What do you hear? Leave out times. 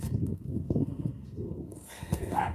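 Wind buffeting the phone's microphone, with rustling and handling noise from climbing through tree branches. A dog barks in the background.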